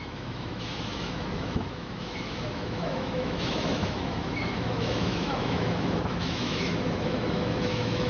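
Food-processing production line running: a steady machinery rumble and hum with a faint constant whine, and a brief hiss about every one and a half seconds as the cutting units work.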